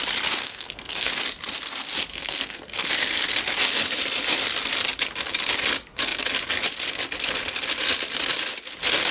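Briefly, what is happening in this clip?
Clear plastic wrapping bag crinkling continuously as hands lift a boxed receiver out of its foam packaging and handle it in the bag, with a few brief pauses.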